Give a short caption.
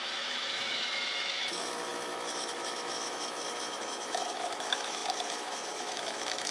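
Automatic coffee vending machine running as it dispenses a drink into a paper cup.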